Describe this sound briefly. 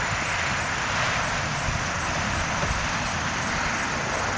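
Outdoor summer ambience: a steady high-pitched insect trill and a quick, regular high ticking over a broad hiss.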